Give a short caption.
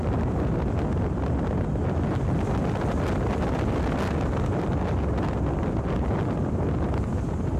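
Steady wind rumble on the microphone of a camera held at the side window of a moving car, with the car's road noise underneath.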